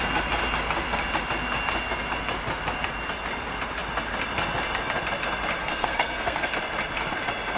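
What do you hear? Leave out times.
A freight maintenance train of ballast hopper wagons and track-machine cars rolling past, its wheels clattering steadily over the rail joints.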